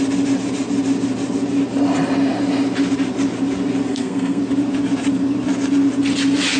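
Fine steel wool rubbing over a chrome wheel's spokes, with a few short scratchy strokes near the end and a sharp click about four seconds in, over a steady low machine hum.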